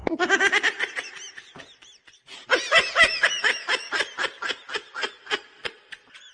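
High-pitched giggling laughter: a quick run of short notes in two bouts, the second longer and slowing as it fades away.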